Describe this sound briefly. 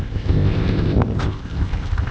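Wind buffeting the microphone in a steady low rumble, over waves washing onto the shore with a fast-rising tide.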